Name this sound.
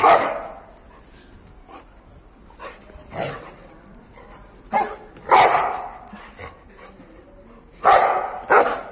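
dog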